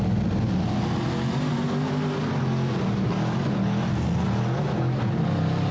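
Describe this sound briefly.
Rock bouncer buggy engine revving hard, its pitch climbing and falling again and again.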